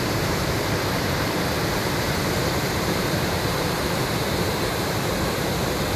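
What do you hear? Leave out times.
Waterfall with heavy flow cascading over a wide rock ledge.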